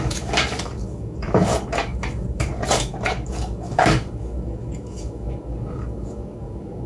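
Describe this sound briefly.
Paper handling on a tabletop as small photo prints are lifted, run over with a handheld adhesive tape runner and pressed onto cardstock: scattered rustles, short rasps and taps.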